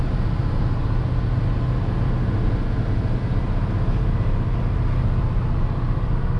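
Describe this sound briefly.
Hino 500 truck's diesel engine running steadily under way, heard inside the cab with road noise.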